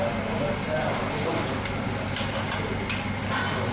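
Restaurant background of indistinct voices over a steady low hum, with a few sharp clinks of dishes being set down on a table in the second half.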